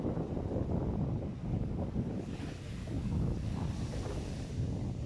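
Ocean surf breaking on a sandy beach, with strong wind buffeting the microphone throughout; a louder hiss rises and fades in the middle.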